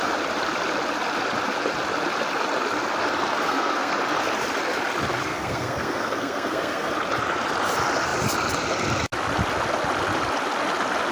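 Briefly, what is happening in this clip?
Shallow stream water rushing and splashing steadily over rocks in a small riffle.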